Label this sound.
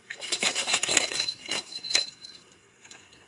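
bird trap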